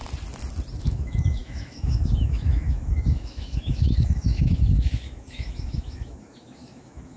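Wind buffeting the microphone in irregular gusts, with small birds chirping faintly over it; the wind drops away about six and a half seconds in, leaving the faint chirps.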